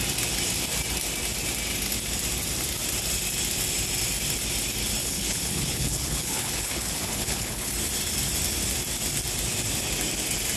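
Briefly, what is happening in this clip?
Flux-cored arc welding on thin steel: the arc gives a steady crackle and sizzle with spatter as the welder runs a bead in the horizontal position.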